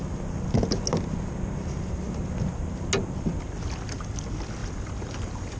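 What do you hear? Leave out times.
Steady wind and water noise around a plastic fishing kayak on open water, with a few sharp knocks.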